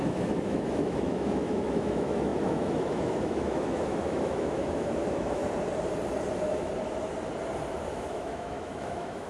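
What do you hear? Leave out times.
SMRT C751B metro train pulling out of the station.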